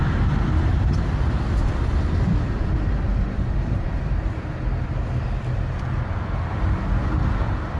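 Low, steady outdoor rumble of road traffic, with a faint engine hum running through it.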